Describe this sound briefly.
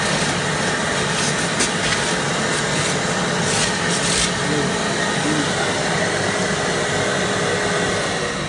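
Eureka Forbes WD-X2 wet-and-dry vacuum cleaner running with a steady whine, its brush nozzle scrubbing and clicking over rough mosaic stone.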